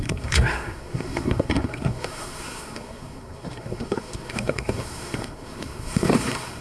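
Scattered light knocks and rustles of fishing tackle being handled aboard a kayak, with a sharper knock about half a second in and another near the end.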